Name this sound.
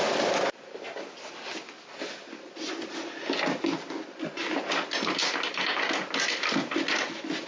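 books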